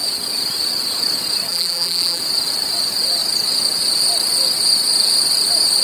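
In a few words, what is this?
cicada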